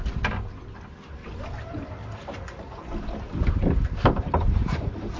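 Wind buffeting the microphone over water lapping against a drifting boat's hull, with a few short knocks; the loudest gusts come about four seconds in.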